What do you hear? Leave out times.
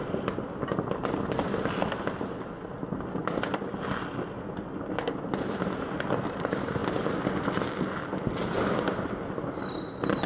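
Dense New Year's Eve fireworks: an unbroken mass of bangs and firecracker crackling.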